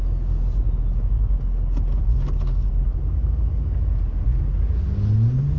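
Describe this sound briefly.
Nissan GU Patrol's LS3 V8 engine running steadily at low revs while crawling over a muddy track.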